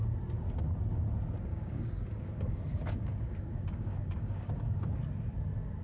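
Cabin noise of a Ford being driven: a steady low road and engine rumble, with a few faint ticks.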